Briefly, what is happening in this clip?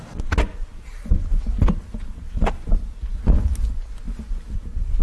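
Handling noise from a handheld microphone over the PA.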